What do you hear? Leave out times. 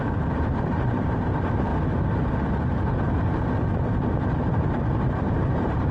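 Kawasaki Z H2 motorcycle's supercharged inline-four engine running under way at steady revs.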